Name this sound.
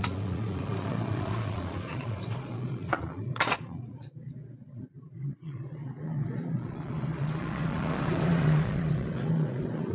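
vehicle engine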